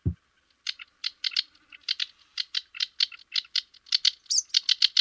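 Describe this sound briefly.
Sedge warbler singing: rapid strings of short, varied notes. A first phrase is followed, after a brief pause, by a long unbroken run.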